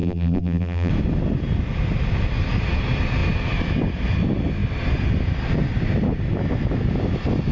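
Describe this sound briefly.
Boeing 767-300 freighter's twin jet engines at low taxi thrust as it rolls and turns on the runway: a steady low rumble with a faint high whine above it.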